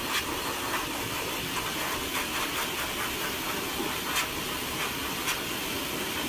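Shower water spraying onto a dog in a tiled shower stall, a steady hiss with a few faint clicks.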